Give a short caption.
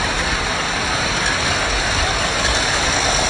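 Vintage Märklin model trains running on metal M-track: a steady rushing rumble of wheels rolling over the rails.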